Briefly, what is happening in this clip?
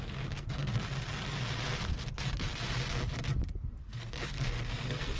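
Razor blade scraping old silicone sealant off the edge of an aquarium's glass panel.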